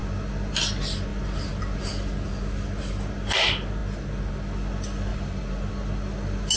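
Steel spatulas scraping and tapping on the stainless cold plate of a rolled ice cream machine while banana ice cream is rolled up and lifted off: scattered sharp clicks and short scrapes, the loudest about three seconds in, over a steady low hum.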